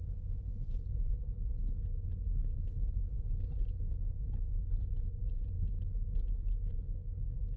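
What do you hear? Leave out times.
Motor vehicle driving over a rough road: a steady low rumble with a faint even hum and scattered short knocks and rattles.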